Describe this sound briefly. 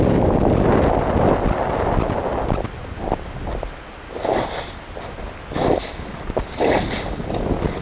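Wind buffeting the microphone, with scattered crunches and knocks of boots and gear on snow-covered ice.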